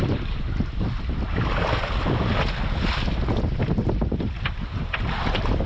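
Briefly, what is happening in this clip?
Steady wind rumbling on the microphone, with sea water lapping against the hull of a small wooden boat.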